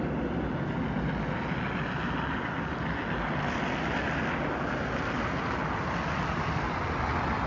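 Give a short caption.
Road traffic ambience: a steady hiss of car tyres and engines on a winter road, swelling and fading as vehicles pass.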